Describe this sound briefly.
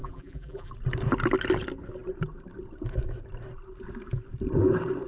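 Water splashing and sloshing over a steady low rumble.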